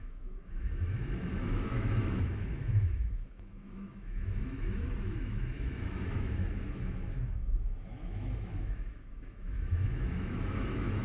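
Dobot Nova 2 robotic arm's joint motors whirring as it moves along a taught path, heard close up from a camera held in its gripper. The whir rises and falls in pitch with each move, in about five stretches with short lulls between.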